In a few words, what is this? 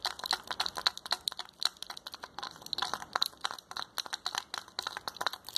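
seed rattle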